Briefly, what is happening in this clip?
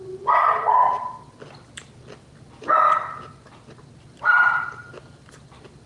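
A dog barking.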